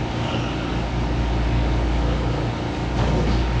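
Steady low mechanical hum of a running machine, with a faint even hiss above it.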